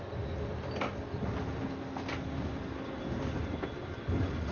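Steady running rumble of a moving passenger train, heard from inside a carriage vestibule. A sharp knock comes about a second in, and a lighter one a little after two seconds.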